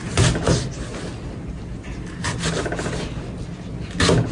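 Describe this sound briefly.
Kitchen knife dicing tomato on a plastic cutting board: irregular, faint knocks of the blade striking the board, with quieter cutting and scraping between.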